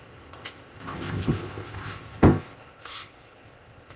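A kitchen drawer being handled: a soft sliding rumble, then one sharp knock about two and a half seconds in as it is shut.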